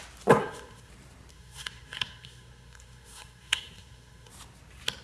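A deck of oracle cards is bridged back together with a brief riffle and a sharp snap just under half a second in. Then single cards are laid down on a padded cloth surface, giving a few faint, spaced clicks.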